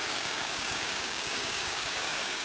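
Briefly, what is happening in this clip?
Firework fountains and comet batteries firing from the ground, a dense continuous rushing hiss with rapid crackle.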